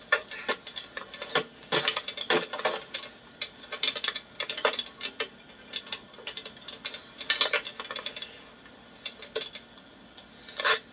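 Handling noise from a camera being picked up and repositioned: irregular clicks, taps and light rubbing at uneven intervals, with no steady rhythm.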